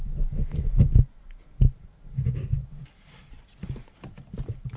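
Irregular metallic clicks and knocks from a hand tool working on the water pump bolts of a 2.0 TDI engine, with some quick runs of ticks.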